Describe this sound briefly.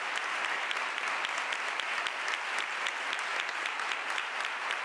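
A large audience applauding steadily.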